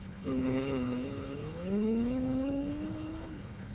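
A woman's voice holding one long wordless note, wavering at first and then sliding upward, from about half a second in to near the end. Beneath it runs the steady low hum of a car's interior.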